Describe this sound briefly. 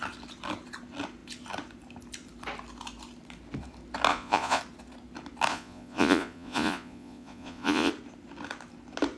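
Crisp pieces of white ice coated in powdered matcha being bitten and chewed close to the microphone.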